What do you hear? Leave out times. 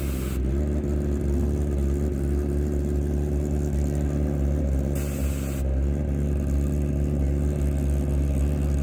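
Drag-racing motorcycle engines running at a steady idle.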